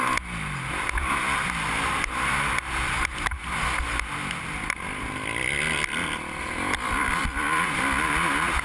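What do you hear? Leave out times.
Yamaha motocross bike's engine revving up and down repeatedly as it is ridden hard through the gears, heard from a helmet-mounted camera with wind rushing over the microphone and frequent sharp knocks.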